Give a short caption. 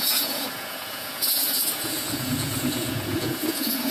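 Electric-motor-driven pressure-washer pump running with a steady whine while its water jet hisses and splashes against a tractor.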